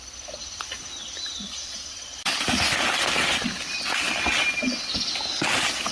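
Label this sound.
rustling undergrowth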